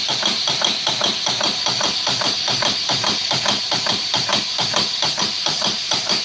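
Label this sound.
air compressor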